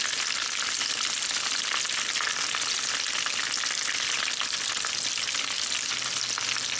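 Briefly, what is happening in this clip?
Spring rolls shallow-frying in hot oil in a nonstick pan: a steady, dense crackling sizzle with many small pops.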